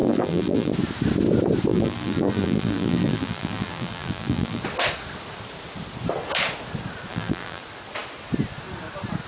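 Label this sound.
golf club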